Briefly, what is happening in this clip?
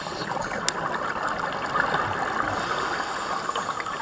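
Scuba diver's regulator breathing and exhaled bubbles heard underwater through the camera: a steady watery rushing.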